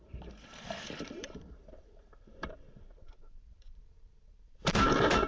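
Shotgun fired at ducks passing overhead, heard from a camera mounted on the gun: a very loud burst of sharp blasts and clatter a little over four and a half seconds in, then a short metallic ringing. Before it there is only faint handling noise and a single click about two and a half seconds in.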